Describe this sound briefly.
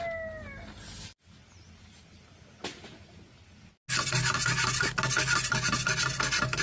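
Curved billhook knife working a green bamboo pole.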